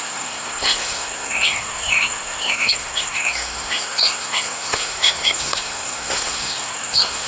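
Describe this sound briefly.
Forest ambience: a steady high-pitched insect drone over an even hiss.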